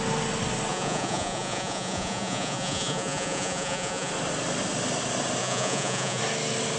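Pressure washer spraying a jet of water onto a dirt bike: a steady hiss of spray with a constant tone underneath from the washer's motor.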